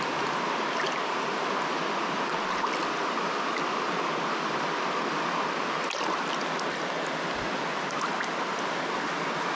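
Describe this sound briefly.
Steady rush of river water flowing over rocks in shallow pocket water. Several brief splashes and knocks stand out.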